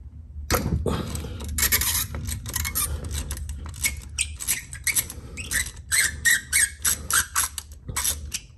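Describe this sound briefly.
Hand ratchet clicking in quick runs as it loosens and backs out a spark plug through a 14 mm spark plug socket on a long extension.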